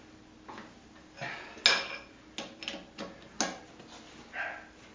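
Irregular sharp metal clinks and knocks of a steel T-handle key being cranked in the chuck of a milling machine's dividing head, clamping the work tight. About half a dozen clinks, the loudest about two seconds in.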